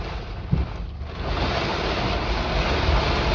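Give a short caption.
Heavy rain and gusting storm wind on a car, heard from inside the cabin as a steady rush of noise with a low rumble.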